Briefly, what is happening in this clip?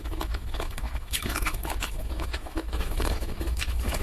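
Close-miked chewing and crunching of raw vegetables and rice.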